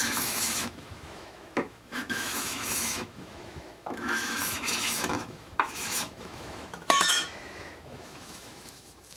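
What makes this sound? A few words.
card scraper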